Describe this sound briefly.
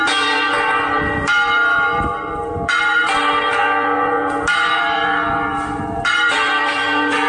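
Large bronze church bells rung by full-circle swinging (Spanish volteo), a bell on a wooden counterweighted headstock pushed round by hand so its clapper strikes again and again in a steady rhythm. Each stroke rings on, with a deep hum sustained between strokes.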